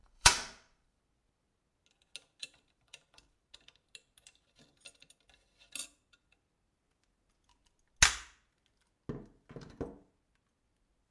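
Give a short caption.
Hand riveting tool setting rivets in a toy car's chassis.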